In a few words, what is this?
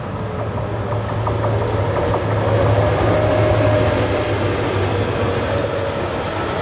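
freight train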